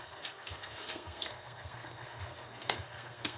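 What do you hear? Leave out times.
Eating sounds from people chewing and sucking cooked seafood picked up by hand: faint wet mouth clicks and lip smacks in two short clusters.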